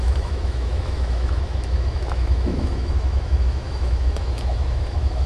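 Steady low rumble of room background, with faint crinkles and clicks from plastic fish bags being handled in a styrofoam shipping box.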